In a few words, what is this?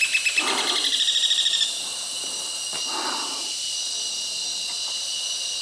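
woodpecker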